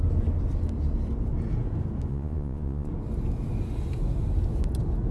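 Inside a car's cabin: a steady low rumble from the car's engine and road noise.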